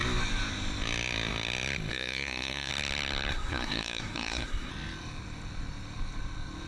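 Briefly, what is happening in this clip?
Off-road vehicle engine carrying the camera across sand.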